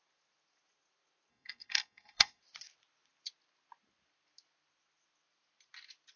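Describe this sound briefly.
Metal clinks and clicks of a wrench and bolts and nuts against a torsion axle's steel mounting bracket as it is bolted up under a trailer frame. They come in three short clusters.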